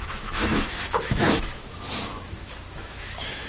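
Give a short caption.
Pencil lead scratching across paper in cursive handwriting.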